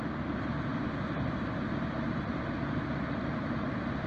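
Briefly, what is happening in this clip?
A 1995 Nova Quintech aerial ladder truck running steadily while its pump feeds the water stream from the raised ladder's nozzle: an even engine and pump rumble under a steady rushing noise, with no change in speed.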